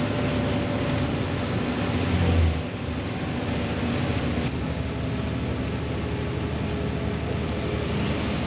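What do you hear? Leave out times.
Heavy truck's diesel engine running under engine braking on a long downhill, heard from inside the cab. The engine note shifts in steps a few times.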